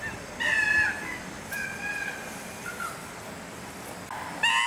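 Chimpanzees calling: a string of short, high-pitched calls, loudest about half a second in and again near the end, where a call rises and falls in pitch.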